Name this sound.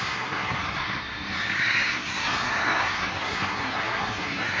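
ambient noise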